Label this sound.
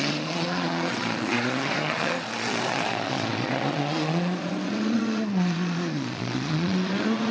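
race car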